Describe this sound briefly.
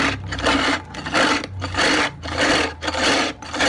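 Electric double-blade ice crusher running and crushing ice, a motor hum under rapid crunching and cracking of ice.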